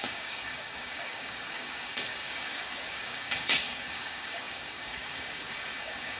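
Three sharp clicks or knocks over a near-silent background: a light one at the start, a louder one about two seconds in, and the loudest near the middle, just after a faint tick.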